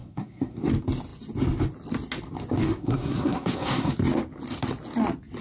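Scissors cutting and a strip of tape being torn and peeled off the edge of a cardboard box, with irregular scraping and tearing.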